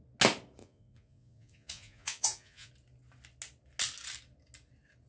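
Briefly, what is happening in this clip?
Plastic spring-powered ball-bullet toy pistol being cocked and fired.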